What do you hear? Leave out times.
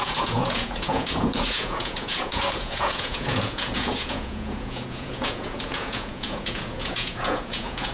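A shar-pei-type dog and a Tibetan mastiff playing: claws clicking and scuffling on a wooden floor, with a few short whines.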